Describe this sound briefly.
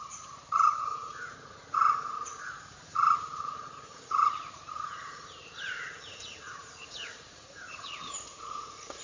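Wild birds calling in the forest.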